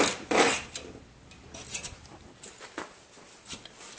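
Metal dipstick scraping twice through the thick new felt seal of its tube, followed by a few faint ticks.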